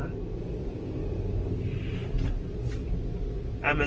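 A car driving, heard from inside the cabin: a steady low rumble. A man's voice comes in right at the end.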